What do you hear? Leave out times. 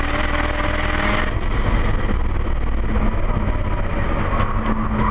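Nissan Skyline R32's turbocharged RB25DET straight-six, heard from inside the cabin, accelerating hard through the gears. Its pitch climbs, drops sharply at each upshift and climbs again, with lower, steadier stretches between the pulls.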